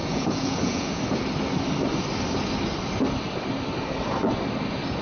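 A pannier tank steam locomotive, No. 7715, working a three-coach train with its exhaust beating slowly, about one chuff a second, over a continuous rumble of the moving train.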